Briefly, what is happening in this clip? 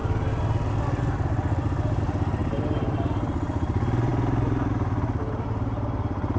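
Motorcycle engine running steadily at low revs, held back while the bike edges through a traffic jam.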